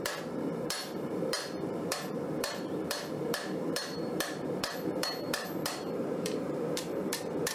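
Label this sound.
hammer on anvil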